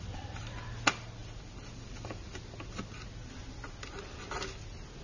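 Screwdriver working the screws out of a Tenda F3 router's plastic case, with light plastic handling and ticking, and a sharp click about half a second in and another near the end.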